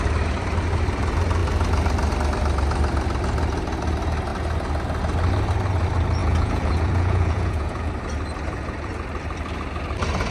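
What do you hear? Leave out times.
Diesel engine of heavy farm or earthmoving machinery running steadily.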